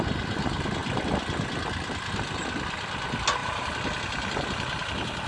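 VST Shakti MT 180D mini tractor's diesel engine running as the tractor drives carrying a heavy heap of straw raised on its rear hydraulic lift, with a single sharp click about three and a half seconds in.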